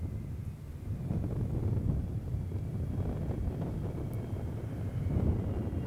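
Low, steady rumble of the Boeing 747 Shuttle Carrier Aircraft's four jet engines as it rolls out on the runway just after touchdown, with a faint high turbine whine over it. Wind buffets the microphone.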